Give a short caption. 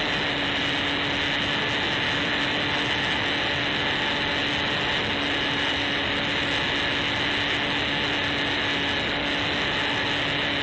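Electric motor and propeller of an XK DHC-2 A600 RC plane, heard from a camera on the plane in flight: a loud, steady whine over rushing air noise.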